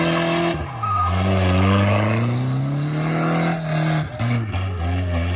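A car's engine revving hard while it spins donuts, tyres squealing on the pavement. The engine note climbs, drops sharply about half a second in, climbs again for several seconds, then falls and picks back up near the end.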